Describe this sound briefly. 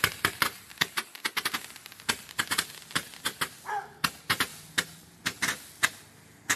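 Great Grizzly Ruby Red multi-tube consumer firework going off.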